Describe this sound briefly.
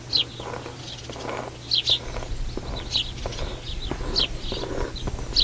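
Birds chirping over a steady low hum.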